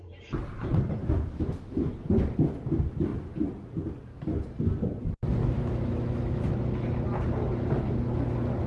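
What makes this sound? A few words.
laundry machine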